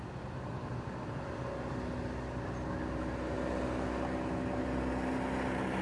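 A car driving past, its engine hum growing steadily louder, then cutting off abruptly near the end, followed by a short low thump.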